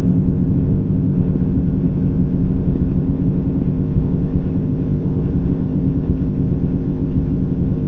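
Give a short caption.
Boeing 737-800's CFM56-7B jet engines spooling up to takeoff power, heard from inside the cabin over the wing.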